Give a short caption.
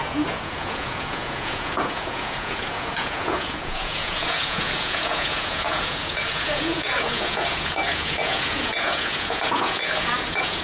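Chicken frying in oil in a steel wok, a steady sizzle, with a metal wok spatula repeatedly scraping and clanking against the pan as it is stir-fried.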